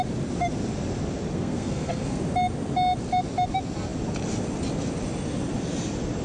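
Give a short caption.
Steady rush of surf and wind, with a metal detector sounding short, same-pitched beeps.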